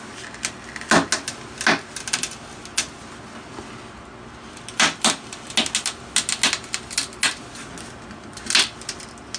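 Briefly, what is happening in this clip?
Glued seam of a cello body cracking apart as a thin knife blade is worked between rib and plate: irregular sharp cracks and clicks.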